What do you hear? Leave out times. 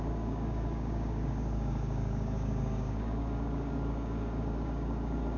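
A machine's engine running steadily.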